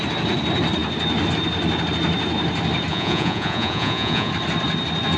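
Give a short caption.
New Holland Clayson 8060 combine harvester running as it harvests rice: a loud, steady mechanical din from the machine, with a high, steady whine over it.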